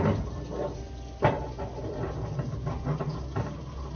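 A small saucepan of water being handled on a gas stove's metal grate: knocking and scraping, with one sharp clank about a second in, then a run of lighter ticks and knocks.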